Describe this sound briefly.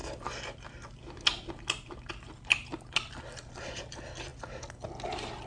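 Close-miked chewing and crunching of food with many sharp, irregular clicks and mouth smacks, over a faint steady low hum.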